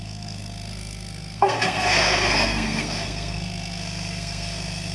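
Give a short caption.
A JCB 8050 mini excavator's engine runs steadily as it digs. Four louder bursts of earth and stones scrape in the bucket or tip into a trailer.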